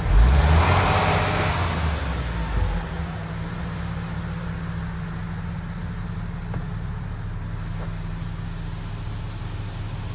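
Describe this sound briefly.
MAN TGX 26.480's 480 bhp Euro 6 diesel engine idling steadily in neutral, heard from inside the cab.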